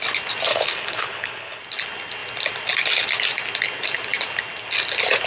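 Small plastic toy figures being handled, with a run of light clicks and crinkly rustles in clusters.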